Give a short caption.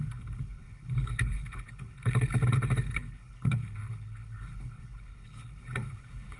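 Wind buffeting the microphone over the rush of water along a J/24 keelboat's hull under sail, with a low rumble and fine crackling throughout.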